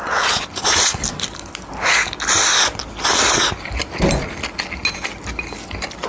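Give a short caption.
A person slurping instant cup-ramyeon noodles with melted cheese.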